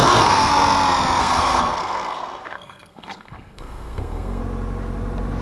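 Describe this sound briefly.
HolyStone HS300 toy drone's motors and propellers whining.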